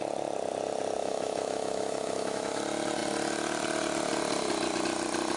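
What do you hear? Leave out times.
1926 Dunelt motorcycle's single-cylinder two-stroke engine running while ridden, its pitch rising and falling with the throttle.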